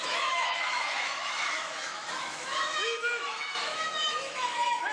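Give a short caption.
Several voices of players, coaches and spectators shouting and calling across an indoor pool during a water polo game.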